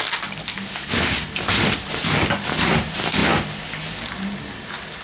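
Wrapped biscuit pack being grabbed and picked up: a sharp tap just after the start, then crinkling and rustling of the wrapper in several swells over the next few seconds, settling down near the end.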